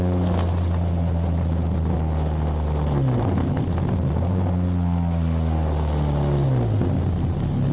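Opel Astra 2.0 16v four-cylinder engine running under load, heard from inside the stripped cabin of the race car. The revs hold steady, dip about a third of the way in, climb back, and dip again near three quarters of the way through.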